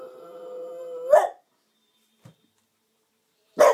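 French bulldog howling: a long, steady held note breaks off about a second in with a short, loud cry. After a pause, a new loud cry starts near the end.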